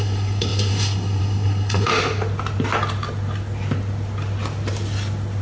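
Light scraping and a few soft knocks of a spatula working sorbet out of a stainless-steel Thermomix TM5 mixing bowl into a plastic box, with one sharper knock about two seconds in.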